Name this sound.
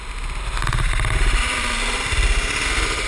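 longboard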